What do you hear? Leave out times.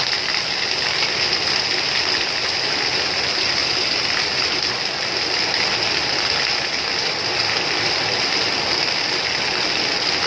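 Steady heavy rain, an even hiss of falling water.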